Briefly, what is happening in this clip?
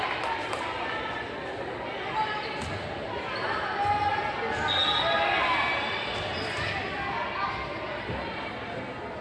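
Indoor volleyball play: sharp hits of the ball off hands and the hardwood gym floor, among players' calls and spectators' voices echoing in the large hall.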